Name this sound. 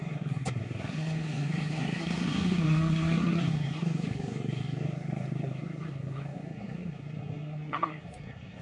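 vehicle engine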